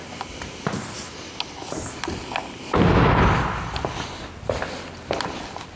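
A car door of a 2011 Nissan Murano CrossCabriolet shut with one loud slam about three seconds in, dying away over a second or more. Light clicks and handling noises come before and after it.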